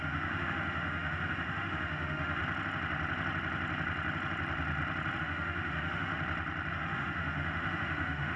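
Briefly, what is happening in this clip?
Yamaha YZF-R1 (RN32) inline-four idling steadily, heard close from a camera mounted on the bike.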